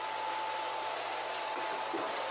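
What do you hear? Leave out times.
Tofu frying in oil in a pan, a steady sizzle, with a few light clinks of a metal spoon stirring rice in a saucepan.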